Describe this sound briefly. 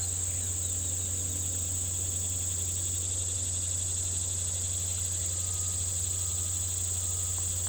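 Steady high-pitched chorus of summer insects over a steady low hum.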